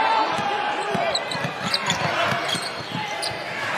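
Basketball dribbled on a hardwood court in a large hall, with repeated bounces, short high sneaker squeaks and a steady crowd murmur.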